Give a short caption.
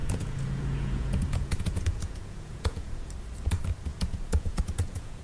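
Typing on a computer keyboard: irregular keystrokes in quick runs separated by short pauses.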